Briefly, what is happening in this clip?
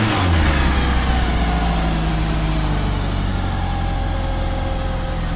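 1988 Plymouth Reliant's four-cylinder engine started cold: after a brief pulsing tone.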